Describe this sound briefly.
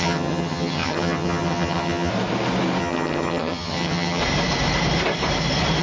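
Stock car's V8 engine running at low revs, heard from inside the cabin as the car rolls through the pit lane. The note is steady.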